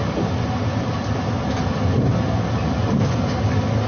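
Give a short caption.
Interior running noise of an E653 series 1100 electric train car.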